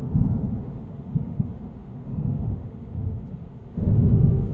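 Rolling thunder, a deep irregular rumble that dies down and swells again about three and a half seconds in.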